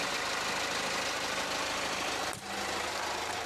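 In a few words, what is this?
plastic crushing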